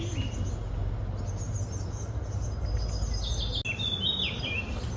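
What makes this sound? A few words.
bird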